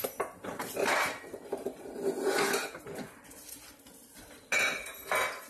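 Kitchen-counter clatter of seasoning containers and hands on a stone countertop while a fish fillet is seasoned: a sharp knock about half a second in, a spell of rustling and tapping, then two more sharp knocks near the end.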